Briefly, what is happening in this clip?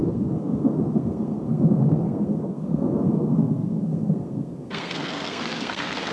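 Thunderstorm: rolling thunder rumbles.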